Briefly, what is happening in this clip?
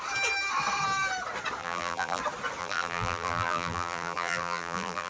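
A large flock of Sonali chickens clucking and calling all together.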